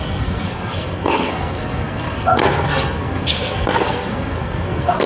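Tennis ball being struck back and forth in a baseline rally: four sharp racket hits about 1.3 seconds apart, over a steady low hum from the stadium crowd.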